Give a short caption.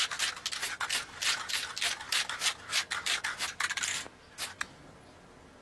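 A hand rubbing briskly over a sheet of paper pressed flat onto a spray-painted board: a dry, scratchy rubbing made of many quick strokes. It comes in two stretches with a sudden break between them.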